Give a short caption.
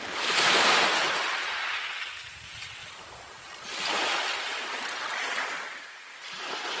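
Small waves breaking and washing up onto a beach.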